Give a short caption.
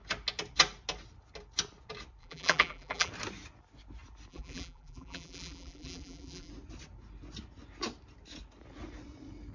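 Ratcheting spanner clicking in short runs as engine-mount bolts are worked loose.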